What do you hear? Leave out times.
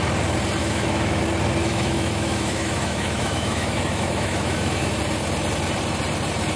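Large band sawmill running steadily, its blade sawing lengthwise through a log.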